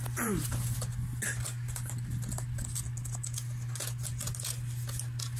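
Hands opening a small cardboard box, peeling its seal and prying the end flap: a quick, irregular run of small clicks, taps and scrapes of paperboard, over a steady low hum.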